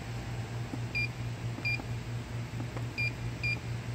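Short, high keypad beeps from a DigiWeigh DWP-102N weighing indicator as its buttons are pressed to step through the settings menu: about four brief single-tone beeps, over a steady low hum.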